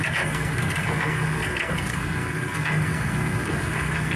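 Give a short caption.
Whole tuna being handled with a gaff hook on a metal truck bed: a few knocks and scrapes as the fish are dragged and set down, over a steady machinery hum.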